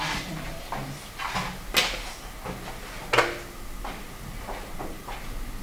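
A shogi piece clacked down onto the wooden board about two seconds in, then a game clock's button pressed about a second later with a short ring after it. Softer taps and handling noises come before them.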